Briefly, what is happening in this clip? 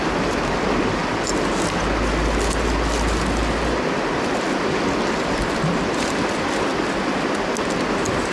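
Steady rush of a river flowing over stones, with occasional faint clicks of dry sticks being handled.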